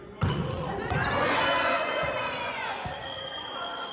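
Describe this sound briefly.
Indoor volleyball rally in a large gym hall: several sharp smacks of the ball being struck.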